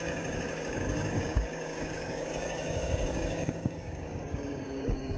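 A 16mm-scale garden railway train running on its track, heard from a wagon it is carrying: a steady rumble with irregular knocks from the wheels on the rails and a wavering hum.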